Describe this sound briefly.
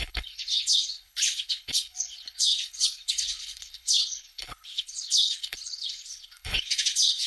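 Small wild birds chirping and calling, with many short high notes overlapping and several runs of quick, evenly repeated notes.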